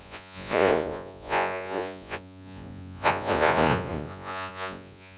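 Samsung dryer drum being set in place inside the cabinet onto its rear rollers: a sharp metal knock about half a second in, then scraping and further clunks as it is shifted into position.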